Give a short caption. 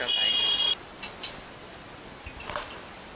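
Busy street-market background with faint voices.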